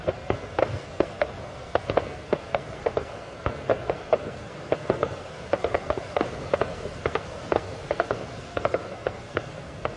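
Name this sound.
fireworks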